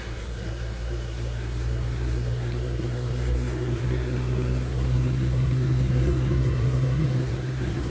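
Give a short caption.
A motorboat engine running nearby.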